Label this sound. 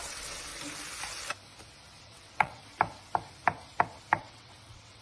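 knife chopping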